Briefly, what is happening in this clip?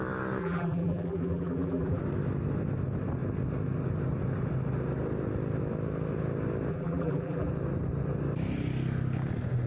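Yamaha motor scooter running at a steady speed while being ridden, with wind on the microphone.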